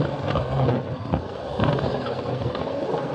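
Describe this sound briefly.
Plarail toy train running along plastic track, its small battery motor and gears whirring steadily with irregular clicks and rattles as the wheels pass over track joints, heard from on board the train.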